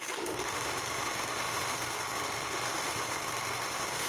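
A rapid, evenly repeating mechanical clatter that starts with a click just after the start and runs on steadily.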